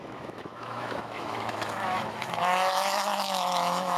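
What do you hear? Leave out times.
Small historic racing saloon cars' engines revving hard as they lap the circuit one after another.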